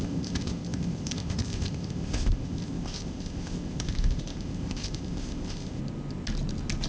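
Typing on a computer keyboard: irregular, scattered key clicks over a low steady hum.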